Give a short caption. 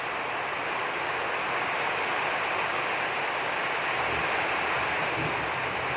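Steady, even hiss of background noise.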